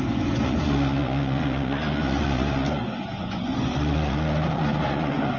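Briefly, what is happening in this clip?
Caterpillar D6R XL bulldozer's diesel engine working under load.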